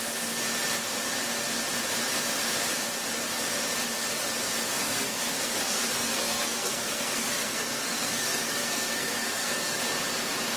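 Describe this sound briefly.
Mori Seiki mill-turn CNC machining center running: a high whine of several tones holds steady.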